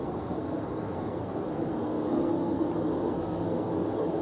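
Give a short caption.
Steady low rumble of distant engines.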